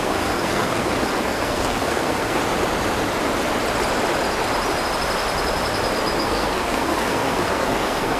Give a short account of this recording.
Streams and swallows, Stream after Typhoon, Traffic Sound, Under the bridge, Zoom H6 MS+ Rode NT4